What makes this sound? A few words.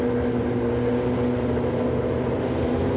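motorcycle engine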